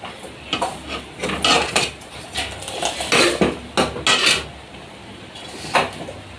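Metal spoon clinking and scraping against metal cooking pots on a gas stove while food is stirred: a scattered series of short knocks and scrapes, loudest and closest together about three to four and a half seconds in.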